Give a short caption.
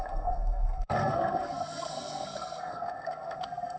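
Scuba regulator breathing underwater.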